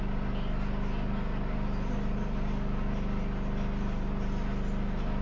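Steady low motor hum with even overtones, unchanging throughout, typical of an engine or generator running.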